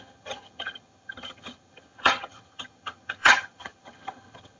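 Plastic Blu-ray case and its paper cover insert being handled while the reversible artwork is turned around: light rustles and small clicks, with two sharp snaps of the case about a second apart near the middle.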